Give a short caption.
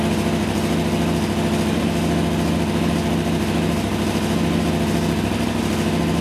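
KTM Super Duke's V-twin idling steadily through a Leo Vince slip-on exhaust with its baffle inserts fitted.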